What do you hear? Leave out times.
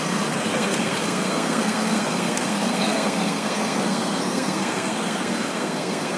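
Floodwater rushing across a road, a steady even rush of moving water.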